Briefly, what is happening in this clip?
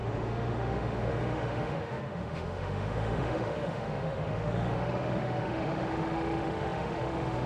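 JCB 3DX backhoe loader's diesel engine working under load as it pushes and levels mud with its front bucket.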